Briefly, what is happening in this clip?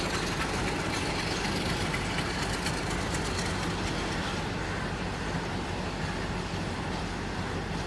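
Diesel locomotive running light at low speed, its engine giving a steady low drone throughout.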